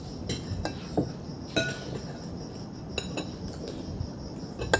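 Cutlery clinking and scraping against a plate during a meal: scattered light clinks, about eight in all, with sharper ones near the middle and near the end.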